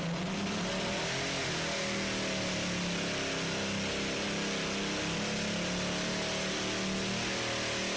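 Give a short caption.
Garden tractor engine running loud at high revs under load, pulling a weight-transfer sled, its pitch wavering as it works.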